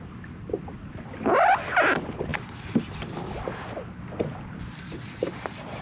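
Water lapping against a fishing kayak's hull, with scattered small clicks and a louder two-part noisy burst about a second in.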